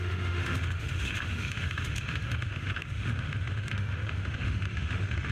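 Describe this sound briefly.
Race truck engine heard from an onboard camera, running hard at racing speed, its pitch rising and falling repeatedly as it accelerates and backs off around the oval, over a steady rush of wind and road noise.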